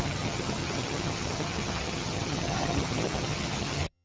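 Wind buffeting the microphone over choppy lake water lapping at the side of a moving boat, a steady rushing noise that cuts off abruptly about four seconds in.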